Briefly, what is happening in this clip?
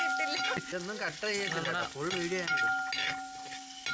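A spatula stirring and scraping through onions and green chillies sizzling in a metal frying pan, with clicks of the spatula against the pan. Voices run loudly over it throughout, along with a steady held tone that breaks off and comes back.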